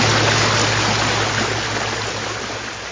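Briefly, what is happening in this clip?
Steady rushing of river water with a low hum underneath, fading out gradually to near silence.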